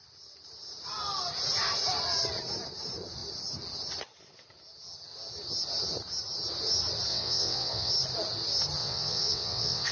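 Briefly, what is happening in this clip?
Three black-powder gunshots.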